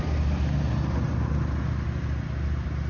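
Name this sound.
truck engine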